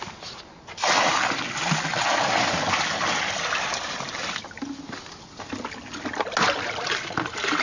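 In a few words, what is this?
pouring water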